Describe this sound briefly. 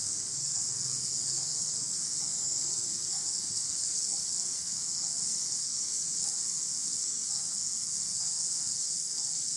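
Steady, high-pitched chorus of insects.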